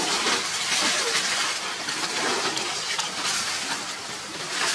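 A steady high hiss of outdoor background noise, with a few faint clicks.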